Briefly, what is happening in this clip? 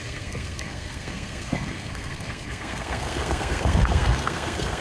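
Water pouring and bubbling in a large metal cooking pot.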